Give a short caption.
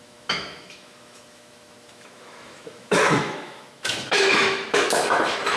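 Steel hand tools knocking on a steel truck frame while cab mount bolts are taken out with a long-handled wrench.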